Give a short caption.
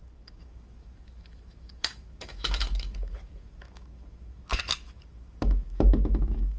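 Intermittent handling sounds: plastic wrap crinkling, with sharp clicks and knocks of small objects handled and set down on a table.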